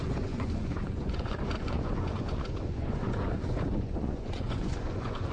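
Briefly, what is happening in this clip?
Wind buffeting the microphone of a handlebar camera on a mountain bike ridden fast down a dirt forest trail, over the steady rumble of tyres on the ground.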